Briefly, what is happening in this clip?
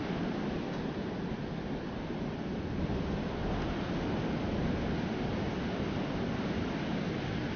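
Steady rush of wind on the microphone mixed with rushing water, with no distinct engine note or knocks standing out.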